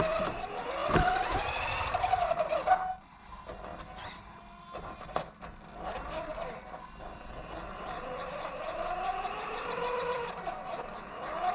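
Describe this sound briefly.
Axial Yeti XL RC truck's electric motor and gear drivetrain whining, the pitch rising and falling again and again as the throttle is worked.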